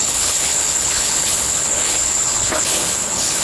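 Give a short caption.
Insects droning steadily in a high-pitched, unbroken band.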